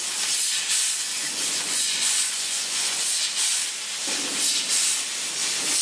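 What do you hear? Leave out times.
MYT fiber laser cutting machine cutting sheet metal: a steady, loud hiss of assist gas jetting from the cutting head, broken by many brief dips as the head pauses and moves between cuts.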